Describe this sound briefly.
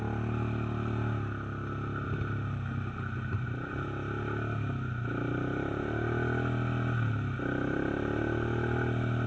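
Small dirt bike engine under way: its pitch climbs and drops back several times as it accelerates through the gears.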